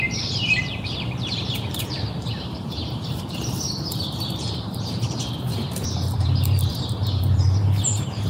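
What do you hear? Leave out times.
Small birds chirping and trilling continually in the background, over a faint steady low hum, with a couple of soft clicks.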